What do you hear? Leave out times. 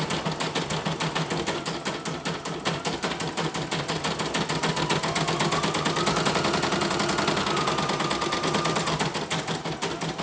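CNY E900 portable computerised embroidery machine stitching a design, its needle clattering in a rapid, even run of strokes while the hoop carriage shifts the fabric. It is running a test embroidery after a mainboard replacement.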